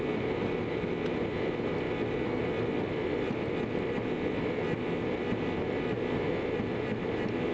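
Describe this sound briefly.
Hand hammer striking a red-hot cable-damascus steel blade on an anvil, in quick runs of blows that each ring off the anvil.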